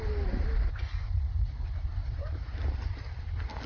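A baby makes a short vocal sound that falls in pitch in the first second, then stays quiet apart from faint scattered sounds. A low rumble runs underneath.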